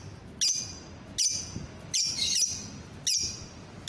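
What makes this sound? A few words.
lovebird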